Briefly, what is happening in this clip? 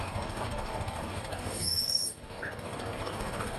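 7¼-inch gauge miniature steam locomotive running along the track, a steady rapid clatter of its working and wheels on the rails, with some hiss of steam.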